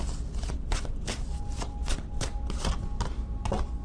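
A tarot deck being shuffled by hand: an irregular run of quick papery card clicks and slaps.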